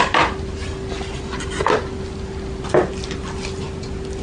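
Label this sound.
spoon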